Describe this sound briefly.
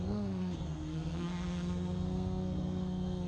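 Multirotor drone's electric motors and propellers whining steadily at one pitch, heard close up from the drone's own camera. Late on, the pitch briefly dips and wobbles as the motors change speed.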